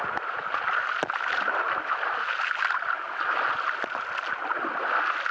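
Shallow seawater splashing and sloshing as a person scoops it with her hands and wades through it, over a steady wash of water, with a few brief splashes standing out.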